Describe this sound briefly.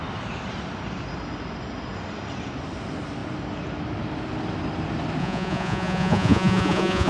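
Diesel city buses running through a bus terminal.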